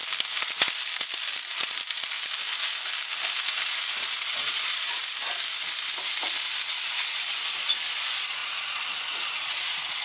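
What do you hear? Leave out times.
Bean sprouts sizzling steadily as they stir-fry in oil in a frying pan, with scattered clicks and knocks as they are stirred.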